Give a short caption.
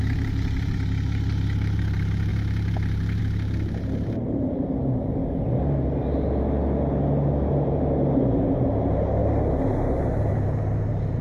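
Toyota Land Cruiser Troop Carrier's 1HZ 4.2-litre inline-six diesel idling steadily.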